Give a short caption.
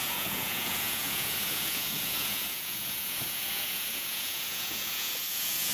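LMS Stanier Class 8F steam locomotive hissing steam steadily as it moves slowly past.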